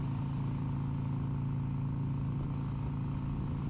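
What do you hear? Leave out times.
1996 Harley-Davidson XLH883 Sportster's 883 cc Evolution V-twin pulling away.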